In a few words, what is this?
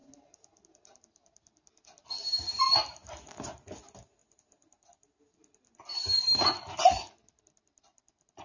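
dog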